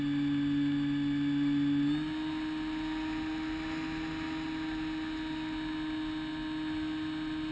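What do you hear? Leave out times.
Electric motor and pusher propeller of an EasyStar 2 RC plane in flight, heard from a camera on board: a steady whine over wind noise.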